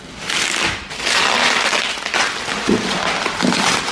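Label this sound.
bubble wrap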